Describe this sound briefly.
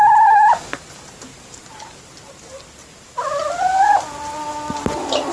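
Ayam Cemani rooster crowing.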